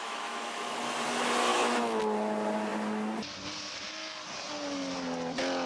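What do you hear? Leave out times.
Rally cars, among them Renault Clios, driven flat out past on a tarmac stage, one after another.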